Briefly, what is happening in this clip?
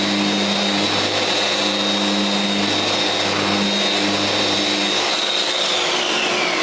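Festool Rotex RO 125 dual-action sander running in random-orbit mode with 180-grit paper, sanding a block of purpleheart, while a dust extractor draws through the hose. There is a steady high whine over the sanding rush, with a lower hum that comes and goes as the pad works the wood.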